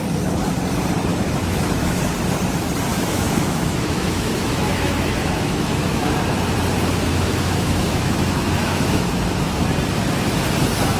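Steady low hum of ship engines over rough, choppy sea, with wind buffeting the microphone.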